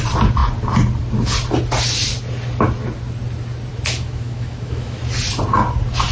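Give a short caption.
Scattered soft scrapes and small clicks of a utensil working against a glass baking dish as a piece of frosted sheet cake is cut and lifted out, over a steady low hum.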